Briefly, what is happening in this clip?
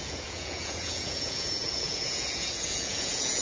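VIA Rail train of 1950s Budd stainless-steel passenger coaches rolling past on a tight curve, with steady wheel rumble and clacking and intermittent high-pitched flange squeal from the wheels in the curve.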